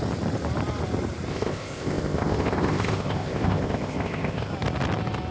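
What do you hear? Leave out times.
Motorcycle engine pulling away.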